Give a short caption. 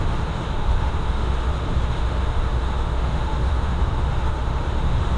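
Steady driving noise heard inside a vehicle on a rain-wet highway: a constant low engine and road rumble with an even hiss over it and no breaks.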